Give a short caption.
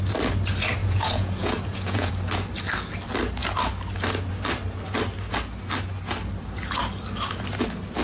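A person biting and chewing hard clear ice cubes: irregular sharp crunches and cracks of ice breaking between the teeth, over a steady low hum.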